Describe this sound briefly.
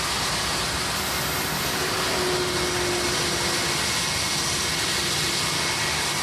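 Turbofan engines of an Airbus A320-family airliner running at low power as it taxis slowly past, a loud, steady jet hiss and rumble with a thin whine.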